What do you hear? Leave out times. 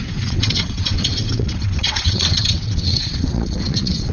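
Wind rumbling on the microphone, with splashing and scattered clicks and rattles as a hooked fish is reeled to the bank and lifted out of the water on the line.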